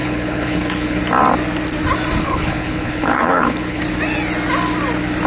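Pelicans giving short, low grunting calls, about three of them, as they crowd around a feed bucket, over a steady low hum.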